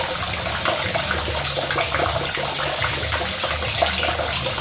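Water running from a kitchen tap into the sink while something is rinsed and scrubbed by hand, with small splashes and knocks.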